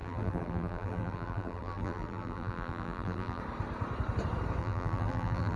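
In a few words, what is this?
motorcycle engine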